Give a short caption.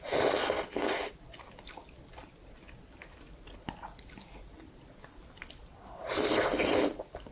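Slurping cold soy-milk noodles (kongguksu) in thick, icy broth, close to the microphone.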